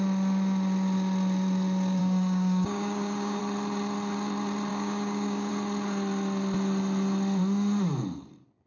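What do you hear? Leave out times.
Glass-jar countertop blender puréeing tomatoes, serrano chiles, onion and garlic with water. A few handling knocks as the jar goes onto the base.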